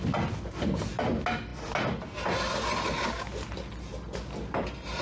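Irregular knocks, clanks and scrapes of a curved metal bulwark corner piece being shifted and pressed into position by hand, over a steady low hum.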